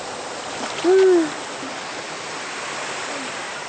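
Steady rushing background noise, with a short voiced sound from a person about a second in, its pitch rising and then falling.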